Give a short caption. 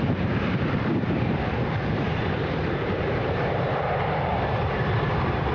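Boeing 737 twin jet engines spooling up to takeoff thrust.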